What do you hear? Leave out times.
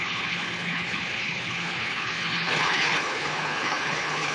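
Turbofan engines of an Edelweiss Air wide-body airliner running at low taxi power.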